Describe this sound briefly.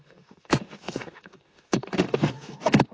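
Handling noise on a webcam's microphone as it is carried.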